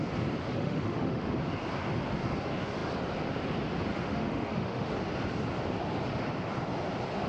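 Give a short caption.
Lockheed TriStar's three Rolls-Royce RB211 turbofans running on the ground, a loud, steady jet rush as the airliner moves along the runway.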